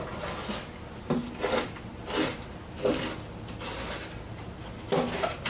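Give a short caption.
A black plastic pot being pressed, tilted and lifted out of bark substrate in a glass terrarium: a string of knocks and scraping rubs.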